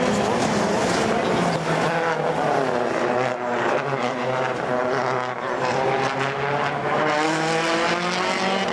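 World Rally Car's turbocharged four-cylinder engine revving hard, its pitch climbing and dropping several times as the car accelerates, shifts and lifts.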